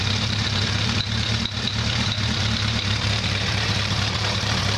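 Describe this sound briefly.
Suzuki Bandit 1200's air/oil-cooled inline-four running through an aftermarket Black Widow stainless exhaust.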